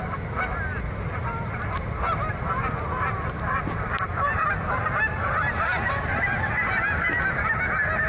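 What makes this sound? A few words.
goose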